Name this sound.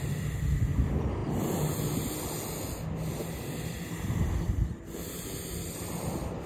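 breathing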